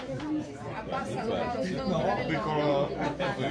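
Several people chattering at once, with a single sharp pop near the end as the cork comes out of a sparkling wine bottle.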